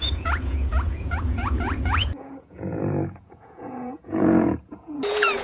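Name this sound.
meerkat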